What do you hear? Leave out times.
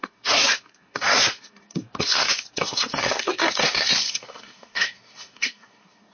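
Plastic shrink-wrap being torn and crinkled off a sealed box of trading cards: two short rips.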